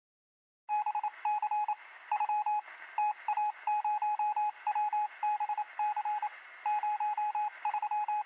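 A beep tone keyed on and off in short and longer pulses, like Morse code, over steady radio static with a thin, tinny sound. It starts about half a second in.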